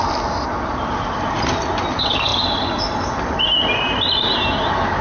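Songbirds singing in a dawn chorus: a few short high chirps and whistled phrases between about two and four and a half seconds in, over a steady background noise.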